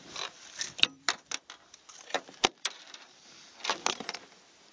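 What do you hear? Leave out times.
Sharp knocks and clicks against a canoe hull while gear or a fish is handled, with bursts of water splashing.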